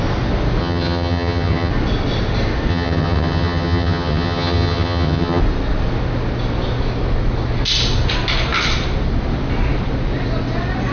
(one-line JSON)
{"title": "臺中第二市場, Taichung City - Walking through the market", "date": "2016-09-06 17:22:00", "description": "Walking through the market, Traffic Sound", "latitude": "24.14", "longitude": "120.68", "altitude": "87", "timezone": "Asia/Taipei"}